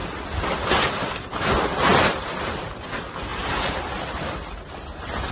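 A tarp rustling and crinkling as it is handled and spread out on the ground, in uneven surges, loudest about one and a half seconds in.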